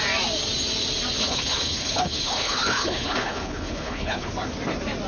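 Steady, loud rushing and humming of machinery heard inside the Atlantis IV passenger submarine's cabin as it rises to the surface, with passengers' voices faintly in the background.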